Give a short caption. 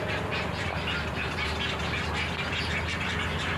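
Chorus of many overlapping short calls from a breeding rookery of nesting great egrets and their nearly fledged young, going on without a break.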